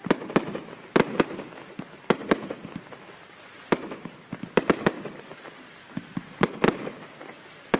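Fireworks going off: an irregular run of sharp bangs, sometimes two or three in quick succession, over a steady hiss, as white spark fountains rise and small red and green star shells burst.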